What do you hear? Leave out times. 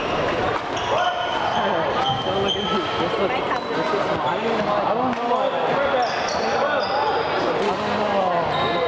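Badminton play in a large gym: sneakers squeaking and feet landing on the hardwood court, with racket strikes on the shuttlecock, over a steady chatter of voices echoing in the hall.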